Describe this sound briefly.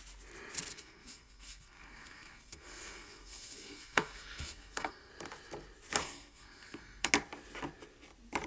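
Handling of a smartphone and its battery: scattered plastic clicks, scrapes and rustles.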